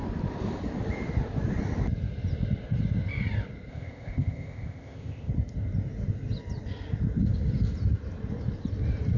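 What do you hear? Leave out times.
Wind buffeting the microphone in irregular gusts, surging and easing.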